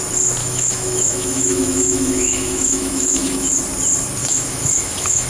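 Insects chirping in a high-pitched pulsing rhythm, about two or three chirps a second, with a faint low steady hum beneath.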